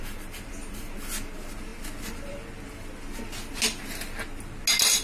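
Kitchen knife lightly scoring a watermelon's rind, with faint scraping ticks, then a sharp click a little under four seconds in and a louder short cluster of clicks and knocks about five seconds in.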